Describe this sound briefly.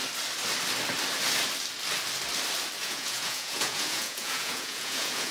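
Plastic packaging bag crinkling and rustling continuously as it is pulled off a folded stroller and the foam wrap is handled.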